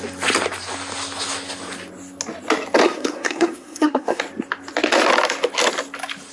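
Crunching and crackling with a run of sharp clicks, as of something being crushed or broken, busiest about four and a half to five and a half seconds in.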